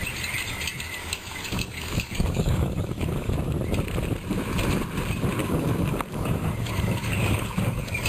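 Wind rumbling on the microphone, with scattered light clicks and rattles.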